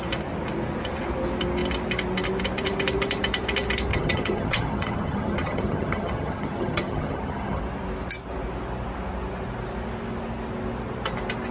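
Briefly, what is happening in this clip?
Metal clicks of hand tools and parts as an air cleaner is fitted to a motorcycle carburetor.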